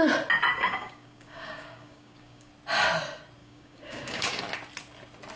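A woman's satisfied sigh after drinking ramen broth, a pitched 'ahh' that fades out just after the start, followed by a few soft clicks and a short breathy exhale about three seconds in.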